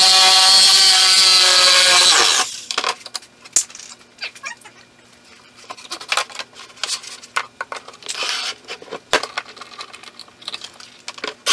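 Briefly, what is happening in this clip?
Corded Ryobi jigsaw cutting round speaker holes in a plywood board. It runs at a steady whine with a rasping hiss in four long runs.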